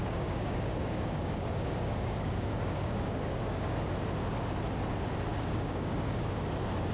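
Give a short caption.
Biplane's piston engine and propeller running steadily in cruise flight, with the rush of air over the wing.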